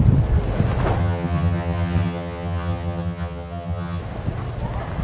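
A horse's hoofbeats at the canter on the sand footing of a riding arena.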